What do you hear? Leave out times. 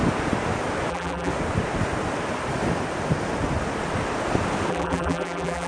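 Wind blowing across the microphone over the wash of sea surf, a steady rushing noise.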